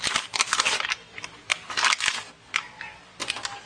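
A toy's plastic packaging crinkling and crackling as its printed wrapper is torn open and the clear plastic blister tray is pulled out. The crackling is densest at the start and again about two seconds in, then thins to scattered clicks.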